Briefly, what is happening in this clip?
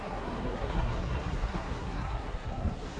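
Sea waves washing against shoreline rocks, swelling and easing, with wind buffeting the microphone.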